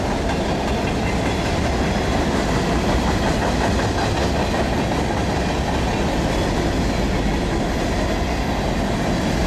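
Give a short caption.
Freight cars rolling past steadily, steel wheels running on the rails.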